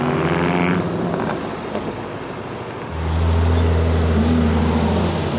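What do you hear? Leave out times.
A procession of sports cars pulling away one after another, among them a Chevrolet Corvette, a Ford Mustang and a Lamborghini Gallardo, their engines revving and accelerating past.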